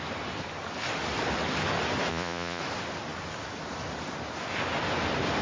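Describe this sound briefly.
Ocean surf: waves washing in.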